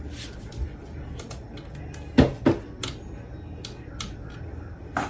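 Light clicks and taps of someone handling things in a cardboard box, with two sharp knocks close together about two and a half seconds in.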